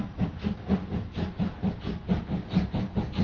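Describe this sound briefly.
Exhaust beats of a Deutsche Bundesbahn class 012 three-cylinder, oil-fired express steam locomotive: a fast, even chuffing that keeps up throughout.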